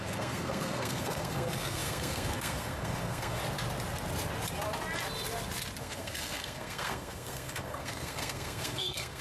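Street-side food stall ambience: a steady low rumble of traffic with indistinct voices. Scattered short clicks and clinks come from the metal trays and tongs.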